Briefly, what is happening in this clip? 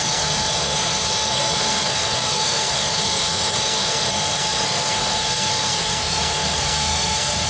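Small military generator turbine engine in a Ford tractor running with a steady high whine over a jet-like hiss.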